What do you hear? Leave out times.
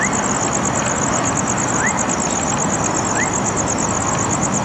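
Night insects chirring steadily in a high, fast-pulsing tone over a low background hum.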